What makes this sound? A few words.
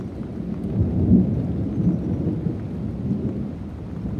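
thunder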